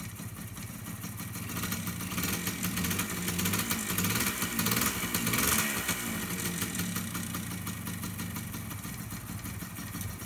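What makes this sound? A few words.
motorcycle engine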